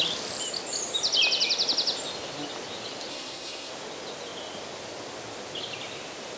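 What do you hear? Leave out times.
Woodland birdsong: several small birds singing and calling, with chirps and fast trills over a faint steady hiss.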